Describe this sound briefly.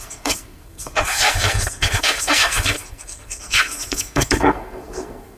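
Chalk scratching and tapping on a blackboard as words are handwritten in short strokes, ending in one longer scrape as the heading is underlined.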